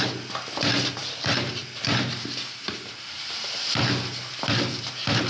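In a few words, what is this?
spoon on pot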